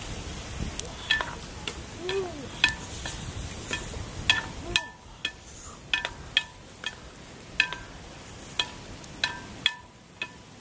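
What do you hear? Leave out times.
Chicken pieces sizzling in a blackened metal pot over a wood fire, while a spoon stirs them and clinks against the pot many times, each clink ringing briefly.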